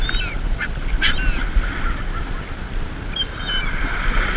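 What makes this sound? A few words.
gull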